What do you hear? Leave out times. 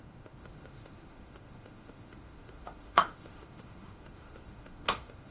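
Knife blade knocking on a wooden cutting board while cherry tomatoes are cut: a few separate sharp knocks.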